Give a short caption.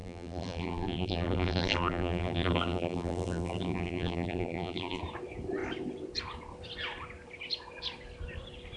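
Many wild birds chirping and calling, short calls overlapping throughout, over a low rumbling noise and a faint steady hum.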